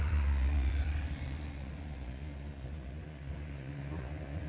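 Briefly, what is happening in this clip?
Hillclimb competition cars driving past one after another at road pace in the participants' return convoy, their engines rumbling.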